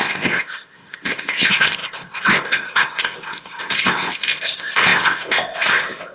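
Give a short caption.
A kitten rubbing and bumping its fur against the microphone at very close range.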